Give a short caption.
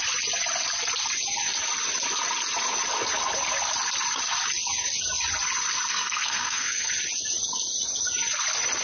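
Thin streams of water trickling and dripping off a limestone rock overhang onto rock and a shallow pool, a steady splashing made up of many small drops.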